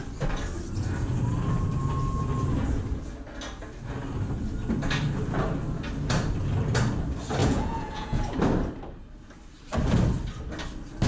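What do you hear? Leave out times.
Electric pallet stacker loaded with stacked plastic pallets, driven over a metal checker-plate trailer floor: a steady rumble and rattle from its wheels and load, with the drive motor's whine rising and falling several times.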